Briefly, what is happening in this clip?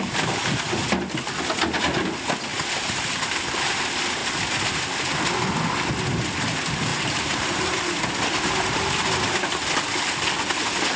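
Dump truck running as its bed tips to unload, with wet mud and rubble spilling from the tailgate: a loud, steady, noisy rumble.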